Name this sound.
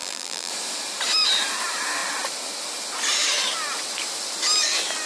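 kitten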